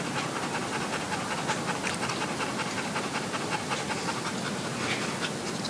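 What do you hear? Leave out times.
A dog panting.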